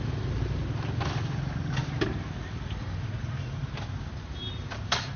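Steady low engine rumble of motor traffic, with a few sharp metallic clicks and clinks over it, the loudest about four and a half seconds in.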